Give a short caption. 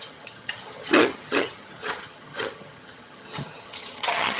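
Ice being crunched and chewed in mouthfuls, with a plastic spoon clicking and scraping against the ice in a cup between bites.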